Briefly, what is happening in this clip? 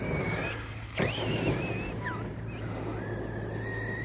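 Team Associated Rival MT8 RC monster truck running on 6S: its brushless electric motor whines up and down in pitch as the throttle is worked, with a few sharp knocks of hard landings.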